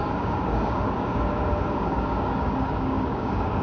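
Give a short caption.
Steady hum of distant city road traffic heard from a high window.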